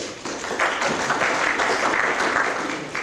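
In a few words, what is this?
audience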